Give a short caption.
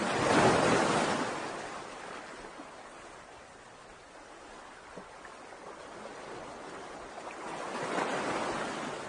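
Ocean waves breaking in surf.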